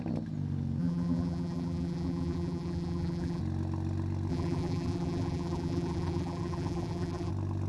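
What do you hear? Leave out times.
BMW 335i's twin-turbo N54 inline-six, with its mufflers and resonators deleted, idling steadily just after a cold start.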